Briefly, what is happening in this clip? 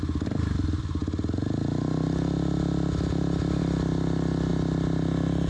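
Yamaha WR155R single-cylinder engine running through an aftermarket Radamel Racing exhaust with its dB killer baffle left out.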